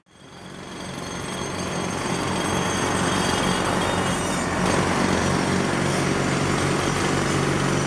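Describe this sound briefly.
Pneumatic jackhammers hammering continuously, breaking up concrete.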